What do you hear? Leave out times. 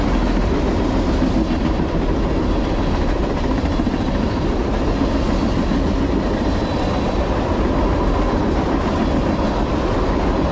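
Long freight train of open-top trash container cars passing close by: a steady, loud rumble and rattle of steel wheels on the rails, with a faint steady whine above it.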